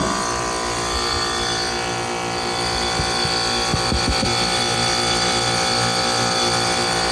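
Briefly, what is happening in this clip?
Heat pump outdoor unit running with a steady hum while its iced-up coil thaws.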